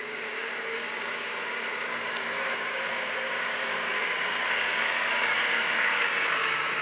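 Side-by-side utility vehicle's engine running steadily as it drives, a whir with a faint wavering whine that grows louder as it comes closer.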